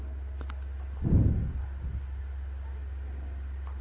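A few sparse, faint computer mouse clicks over a steady low hum, with one short low sound about a second in.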